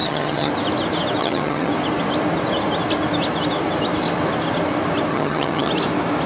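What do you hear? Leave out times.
Baby chicks peeping.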